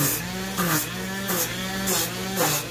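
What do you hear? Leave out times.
Dremel rotary tool with a sanding drum running and sanding into foam board.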